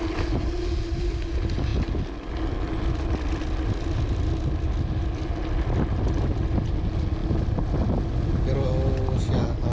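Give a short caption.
Wind buffeting the microphone of a mountain bike descending a steep road, over the rumble of its tyres on ridged concrete.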